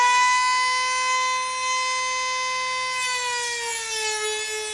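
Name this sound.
rotary tool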